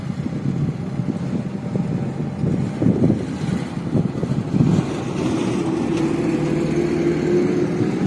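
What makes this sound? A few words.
engine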